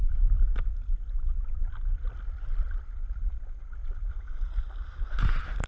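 Lake water sloshing and splashing around a camera strapped to a Bernese mountain dog's back as she swims and wades, with a steady low rumble. About five and a half seconds in there are a few louder, sharper splashes.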